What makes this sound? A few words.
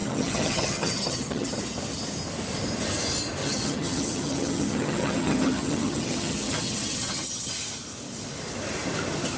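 freight train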